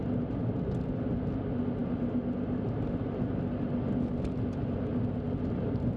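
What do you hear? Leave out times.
Steady in-cabin driving noise of a Suzuki Alto Turbo RS (HA36S) cruising: the hum of its small turbocharged three-cylinder engine mixed with tyre and road noise, even in level throughout.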